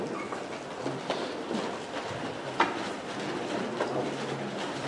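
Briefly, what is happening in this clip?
Low murmur of people talking quietly among themselves, with two sharp knocks.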